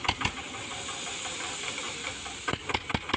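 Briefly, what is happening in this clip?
Eicher 242 tractor's diesel engine chugging, revving up several times and settling back as the front loader works a gravel heap.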